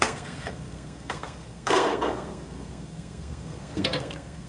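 Metal ballast cover being lifted and slid out of a metal halide parking-lot light fixture's housing: a few light clicks, a longer scraping slide about one and a half seconds in, and a brief rattle near the end.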